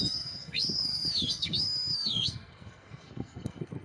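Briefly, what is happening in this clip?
A person whistling loudly to a flock of flying pigeons: a string of sharp whistles that rise and fall.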